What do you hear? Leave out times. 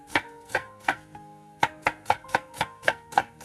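Chef's knife slicing a peeled onion on a wooden cutting board.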